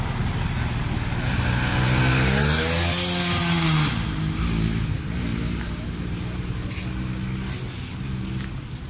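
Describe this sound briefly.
Road traffic passing: motorbike and car engines running by.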